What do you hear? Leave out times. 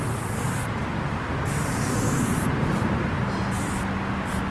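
Aerosol spray paint can hissing in on-off bursts while an outline is sprayed.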